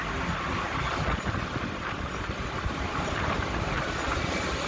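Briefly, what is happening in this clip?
Steady road noise inside a vehicle cruising on a concrete freeway: tyre and engine noise with no sharp events.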